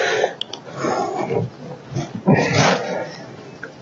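A person's quiet breaths close to the microphone, about three soft exhalations a second or so apart.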